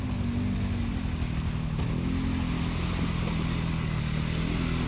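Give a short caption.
ATV engine running under changing throttle.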